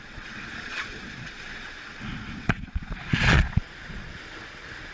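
Whitewater rapids rushing steadily around a raft, with a sharp knock a little under three seconds in and a louder rough burst about half a second later.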